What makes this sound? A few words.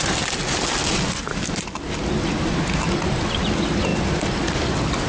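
footsteps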